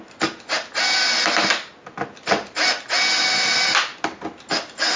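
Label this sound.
electric screwdriver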